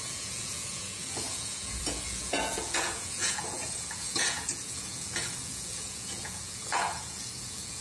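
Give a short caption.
A steel spoon stirring soaked kidney beans into hot masala in a pressure cooker, scraping against the pot several times, over a steady sizzle from the pan.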